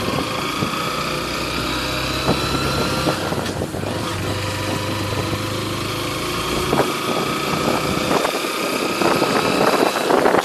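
Motorcycle engine running as the bike rides along at low speed, with a short break in the engine note about three and a half seconds in. In the last few seconds the engine fades under rough wind noise on the microphone.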